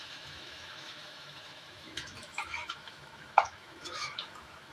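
Batter-coated potato pakoras deep-frying in hot oil in a pan, a steady quiet sizzle. A few sharp crackles break through in the second half, the loudest about three and a half seconds in.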